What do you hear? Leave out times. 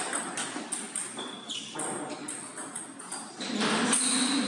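Table tennis rally: a series of sharp clicks as the ball strikes rackets and the table, some with a short ringing ping.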